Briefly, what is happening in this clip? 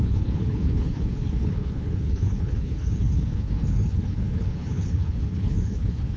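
Uneven low rumble of wind buffeting the microphone.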